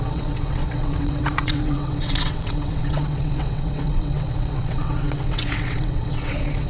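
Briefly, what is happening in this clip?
Eating sounds: fingers picking through chicken curry and rice on a plate, with about half a dozen short, soft wet clicks, over a steady low hum.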